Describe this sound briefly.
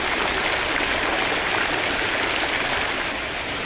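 Pond fountain jets splashing steadily into the water, an even rushing hiss.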